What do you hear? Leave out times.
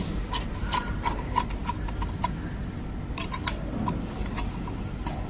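Irregular small clicks and taps as hands handle the Nd:YAG laser's articulated guide arm, its clamp and cable.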